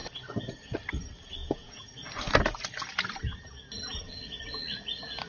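Scattered knocks, clicks and rustles as a nylon gill net is hauled and handled against a wooden boat, with a louder knock about two and a half seconds in. Night insects chirp steadily behind.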